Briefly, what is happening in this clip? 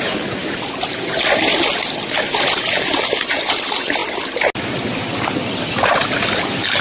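Shallow rocky stream running and trickling, with frequent splashes and sloshing as a person moves about in the water with his hands and a caught fish.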